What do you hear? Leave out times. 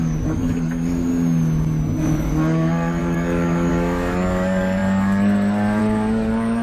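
Spec Miata's four-cylinder engine heard from inside the stripped race-car cabin, pulling hard at racing speed.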